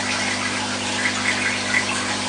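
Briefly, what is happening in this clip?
Aquarium equipment running, a steady low hum with water trickling and bubbling over it, small crackles of splashing scattered throughout.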